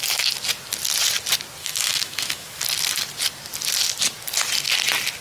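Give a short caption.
Sticky yellow foam-ball slime (floam) being squished, folded and stretched in latex-gloved hands: many small, irregular crackles and pops from the foam beads, with sticky tearing as the strands pull apart. It is made slightly sticky so the foam balls stay in.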